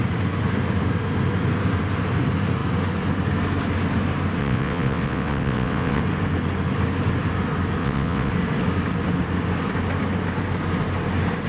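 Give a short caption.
Heavy diesel engines of a CAT D10T bulldozer and a CAT 651B scraper running hard under load as the dozer push-loads the scraper, a steady, unbroken drone.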